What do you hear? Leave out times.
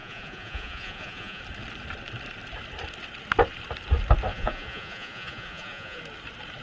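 Muffled underwater sound from a camera in a waterproof housing: a steady hiss with irregular low rumbling surges of water movement and bubbling.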